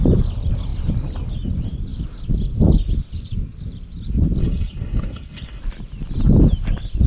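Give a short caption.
Wind rumbling on an outdoor camera microphone in uneven gusts, with irregular knocks from the camera being handled and from footsteps on a dirt road.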